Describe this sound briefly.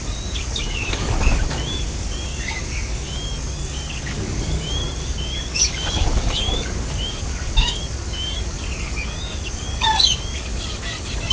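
King quail chicks peeping: a steady stream of short, high, arching peeps, with a handful of louder, sharper bird calls scattered through.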